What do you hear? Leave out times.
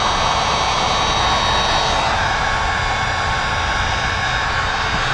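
Wagner heat gun running: a steady rush of blown air with a high motor whine, heating paint protection film to seal it down.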